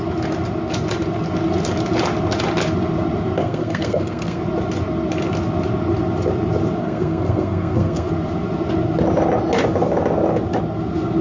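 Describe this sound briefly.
A steady appliance hum runs under small kitchen handling sounds.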